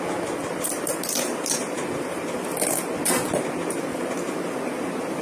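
Stiff clear plastic packaging crackling and clicking as it is handled, in two short clusters of sharp clicks, over a steady background hiss.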